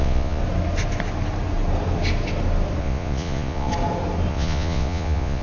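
Marker pen drawing outline strokes on a painted paper, a handful of short strokes heard over a steady low hum.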